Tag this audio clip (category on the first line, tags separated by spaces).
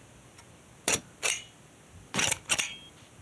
Sound effects > Objects / House appliances
click mechanism press release stamp